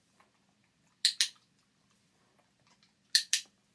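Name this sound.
clicker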